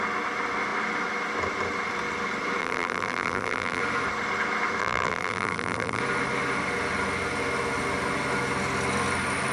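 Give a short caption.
Drill press motor and spindle running steadily with a constant hum while a twist drill is fed into a clamped metal part.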